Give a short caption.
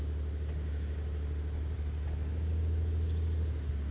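Steady low rumble of a distant JCB digger's diesel engine running.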